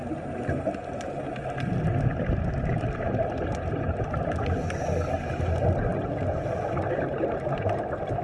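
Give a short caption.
Scuba diver breathing through a regulator underwater.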